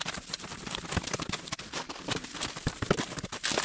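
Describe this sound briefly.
Foam packing insert rubbing and scraping against a 3D printer's plastic enclosure as it is worked out of a tight fit, with irregular knocks and bumps from the handling.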